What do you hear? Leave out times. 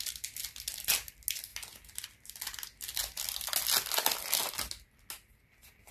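A foil trading-card booster pack crinkling and tearing open.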